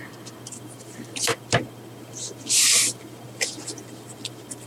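Trading cards and a plastic deck box handled on a playmat: two sharp taps about one and a half seconds in, then a short sliding rustle in the middle and a few faint clicks, over a faint steady hum.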